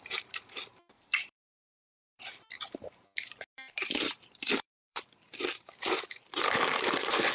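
Close-up crunching and chewing of crisp snack chips: a series of short, sharp crunches. About six and a half seconds in comes a louder, longer stretch of crinkling as a hand rummages in the chip bag.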